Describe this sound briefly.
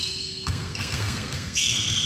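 A basketball bouncing on a gym's hardwood court during play, with short high squeaks and players' voices.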